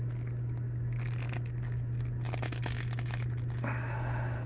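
Handling noise of a 1/6-scale action figure: plastic and fabric scraping and rustling in three short spells as a belt is worked up over the figure's legs by hand, over a steady low hum.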